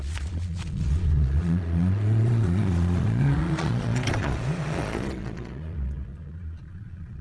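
Nissan Patrol's engine revving up hard under load as it pulls on a snatch strap: the pitch climbs, holds, then falls away and fades. A few sharp clicks sound near the middle.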